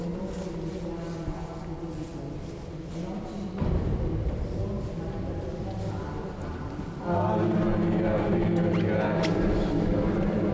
Cannaregio, Venice, Itálie - Campo San Marcuola
Liturgy in the San Marcuola on Easter and accordeonist in front of the Church
Venezia, Italy, 22 March